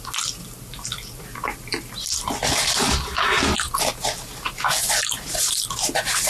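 A man chewing a mouthful of food close to the microphone, with irregular wet mouth and chewing sounds and louder noisy stretches in the middle and toward the end.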